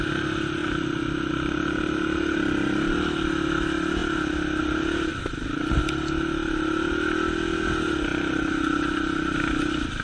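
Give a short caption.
Dirt bike engine running at low speed, its revs rising and falling repeatedly as the throttle is worked, with a few sharp knocks along the way.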